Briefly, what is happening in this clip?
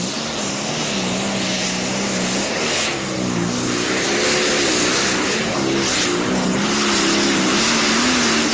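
Turbocharged John Deere super stock diesel pulling tractor under full load on a pull. The engine builds.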